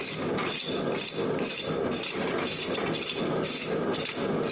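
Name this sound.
hammer on anvil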